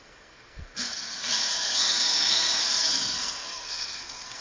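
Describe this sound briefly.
Cordless drill boring a hole into a bamboo tray frame.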